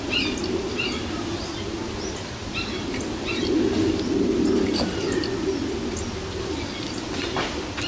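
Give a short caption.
Small birds chirping, short high chirps scattered irregularly over faint low background noise.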